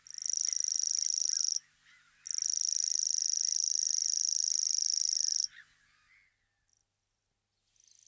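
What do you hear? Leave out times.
Common grasshopper warbler reeling.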